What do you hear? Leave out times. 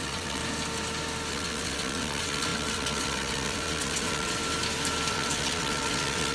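Tractor engine running with a towed KEFELI KF1800 hazelnut harvester at work, its machinery giving a steady whine over the engine. The sound grows steadily louder as the machine approaches.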